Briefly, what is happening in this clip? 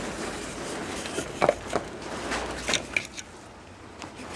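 Irregular clicks, knocks and rustles of an electric plug being handled and pushed into a power strip, over a faint hiss.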